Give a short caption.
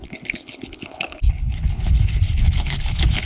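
Wine poured from a glass bottle into a camp cup in short splashes.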